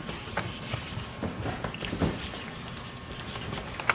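Pens scratching on paper as several people write at once, with scattered faint taps of pens on the desk.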